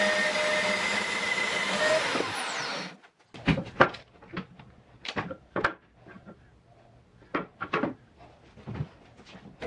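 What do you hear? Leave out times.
Table saw running and cutting thin strips of wood, in stretches that stop abruptly. Between the runs come sharp clicks and knocks of wood pieces handled on the saw table.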